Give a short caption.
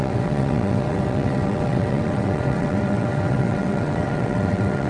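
Rotary screw air compressor running steadily: a low mechanical drone with several steady whining tones over it.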